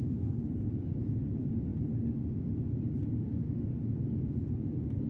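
Steady low roar of a Boeing 787's jet engines and the airflow, heard inside the passenger cabin as the airliner climbs after takeoff.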